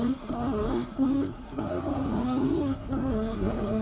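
Beta RR300's 300 cc two-stroke single-cylinder engine accelerating hard, its pitch climbing and dropping back sharply several times, then holding steady near the end. Wind rumbles on the helmet-camera microphone underneath.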